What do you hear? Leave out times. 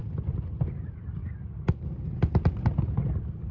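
Fireworks display: aerial shells bursting in a string of sharp bangs over a continuous low rumble.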